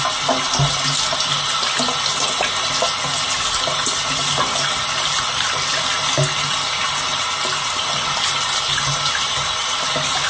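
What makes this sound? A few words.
water tap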